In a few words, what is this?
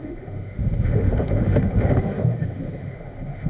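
scuba bubbles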